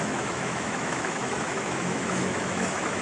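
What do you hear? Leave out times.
Steady rushing noise of running water, unbroken and even in level throughout.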